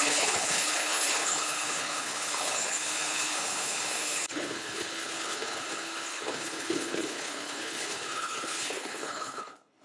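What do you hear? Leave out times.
Electric hand mixer running with its twin beaters in eggs and sugar, whipping them to a thick foam.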